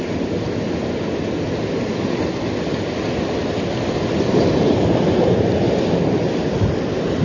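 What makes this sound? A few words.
surf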